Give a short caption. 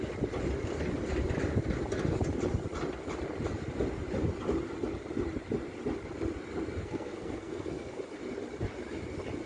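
Double-deck car-carrier freight wagons rolling past on the track: a steady rumble of wheels on rail.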